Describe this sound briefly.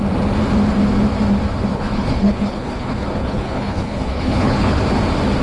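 Volkswagen R32's 3.2-litre VR6 engine driving hard at speed, a steady drone under loud road and tyre noise, heard from inside the car at the rear.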